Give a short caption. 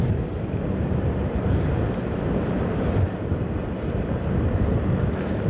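Wind buffeting the microphone of a camera on a moving motorcycle: a loud, steady low rumble, with the motorcycle's engine running underneath.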